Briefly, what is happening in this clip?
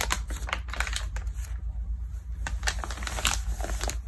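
Glossy Vogue magazine pages being turned and smoothed flat by hand: crisp paper rustling and crinkling in short crackles.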